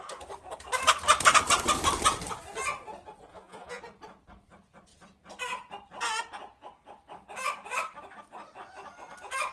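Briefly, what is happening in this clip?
Domestic hens clucking again and again in short clustered calls.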